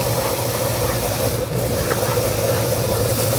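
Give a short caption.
Lawn sprinkler spraying water with a steady hiss, with faint scattered ticks.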